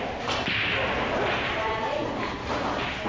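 One sharp crack about half a second in, followed by a short fading hiss, over people talking in the background.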